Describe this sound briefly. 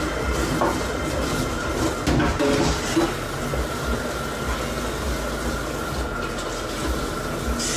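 Cookware clattering.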